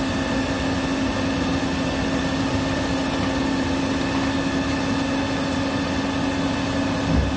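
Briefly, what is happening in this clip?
Old Peterbilt 310 garbage truck's diesel engine idling at the curb.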